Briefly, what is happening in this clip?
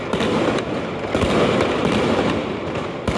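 Fireworks display: a dense, continuous barrage of shell bursts going off one after another.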